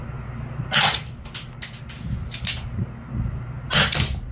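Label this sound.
airsoft gun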